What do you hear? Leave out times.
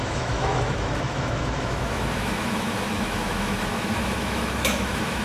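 Cooked spaghetti being drained at a stainless steel sink: a steady hiss of water pouring and splashing, with three sharp clinks of the metal mesh strainer against the pan.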